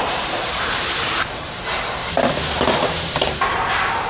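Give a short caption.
Aerosol spray can hissing in two long bursts.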